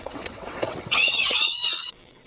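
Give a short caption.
A burst of rustling noise.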